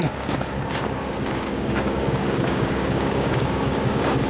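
Ski-Doo Expedition snowmobile engine running steadily and slowly growing louder, with a brief shout falling in pitch right at the start.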